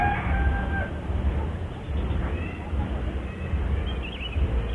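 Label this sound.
rooster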